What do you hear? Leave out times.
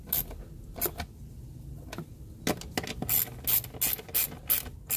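Hand ratchet clicking as it tightens bolts, in several runs of quick, even clicks broken by short pauses.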